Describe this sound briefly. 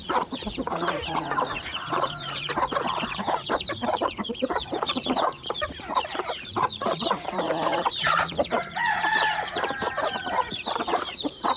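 A flock of native chickens clucking as they feed. Many short sharp clicks run all through it, the beaks pecking at feed on the dirt.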